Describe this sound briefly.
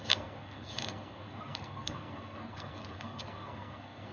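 Glossy plastic gift ribbon crinkling and rustling as fingers fold and tuck it, in scattered small clicks and crackles, over a faint low hum.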